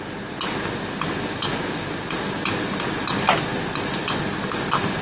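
Computer mouse clicking, about a dozen faint sharp clicks at an uneven pace starting just under half a second in, each click a dab of the spot healing brush while retouching.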